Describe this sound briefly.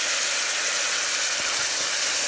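Chopped onion and tomato sizzling in hot sunflower oil in an aluminium pressure cooker, a loud steady hiss.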